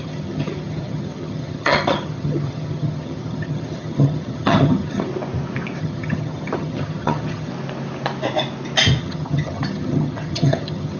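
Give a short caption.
Irregular clicks and knocks of a baby's hands patting and scraping a plastic tray as he picks up rice.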